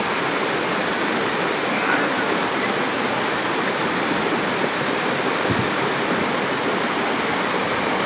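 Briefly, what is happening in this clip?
Shallow rocky river rushing steadily over boulders in small white-water rapids.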